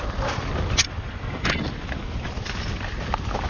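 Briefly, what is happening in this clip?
Mountain bike riding down a rough singletrack, with wind buffeting the onboard microphone and many short clicks and knocks from the bike clattering over the ground.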